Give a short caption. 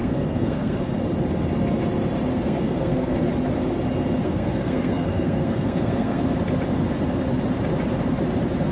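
Twin-turboshaft transport helicopter's engines and main rotor running steadily, heard inside the cockpit: a loud, even drone with a thin high whine over it.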